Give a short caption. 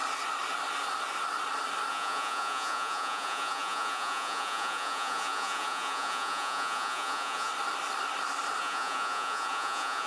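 Electric heat gun running steadily, a loud rush of hot air with a steady whine in it, blowing on heat-shrink tubing to shrink it down.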